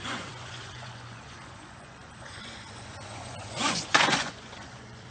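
Radio-controlled jet boat (Pro Boat 23-inch River Jet Boat) coming in to the creek bank: a low water wash, then about four seconds in a loud splashing rush as its jet spray hits the shore and the hull runs aground on the gravel.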